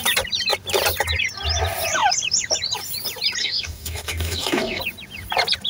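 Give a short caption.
Grey francolins, adults with chicks, calling continually: a stream of fast, high chick cheeps with lower calls now and then. A few sharp taps stand out above them.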